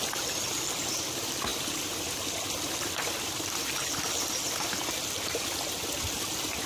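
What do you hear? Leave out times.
Shallow backyard creek trickling steadily down a freshly cleared channel over leaves and stones. A few short, sharp knocks cut through it, as a long wooden stick is worked through debris in the water.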